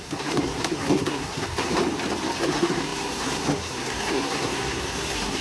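Dump truck engine running while the raised bed tips out a load of rock and soil, the rocks tumbling and crashing down onto the heap.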